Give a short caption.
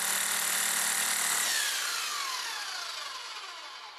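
Corded electric hammer drill with a masonry bit boring into a concrete floor.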